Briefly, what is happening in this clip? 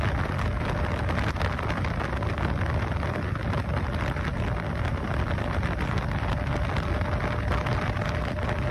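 Zero FX electric motorcycle riding at highway speed: a steady rush of wind and road noise, with a thin whine from the electric drive that rises slightly in pitch as the bike speeds up.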